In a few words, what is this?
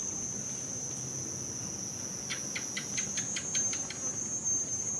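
insects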